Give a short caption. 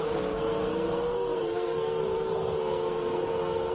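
Multirotor drone's electric motors and propellers whining in flight, heard from the camera on board: several close pitches that waver together, with wind rumble underneath.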